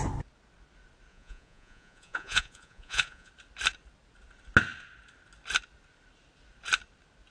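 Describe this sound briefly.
Airsoft rifle firing single shots: about nine sharp snaps at uneven intervals, over a faint steady high hum.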